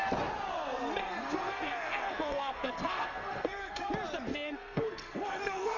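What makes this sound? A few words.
wrestling ring slam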